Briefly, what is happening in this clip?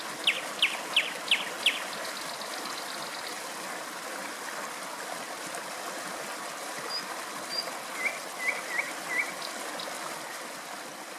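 Steady rush of flowing water, with a nightingale singing over it in several short phrases of fast repeated notes.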